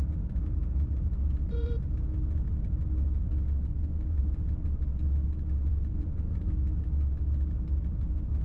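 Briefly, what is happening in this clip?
Steady low rumble and hum of a freight locomotive running, heard inside the driver's cab.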